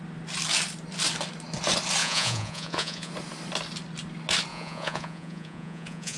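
Hands sorting through small screws and hardware: irregular clicks, rattles and rustling, with the sharpest click about four seconds in.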